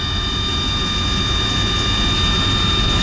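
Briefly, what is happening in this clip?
RER commuter train approaching through an underground station tunnel: a low rumble growing steadily louder, under a steady electric whine of several high tones.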